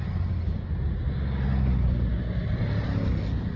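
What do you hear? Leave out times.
A column of motorcycles riding past close by one after another, their engines running steadily.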